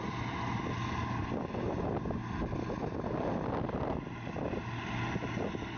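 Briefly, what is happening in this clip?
Bizon combine harvester running steadily under load while harvesting triticale, its engine and threshing gear making a constant hum. Wind gusts rumble on the microphone.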